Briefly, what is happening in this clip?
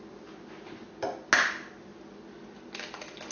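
An egg knocked against the rim of an electric skillet to crack it: a couple of light knocks.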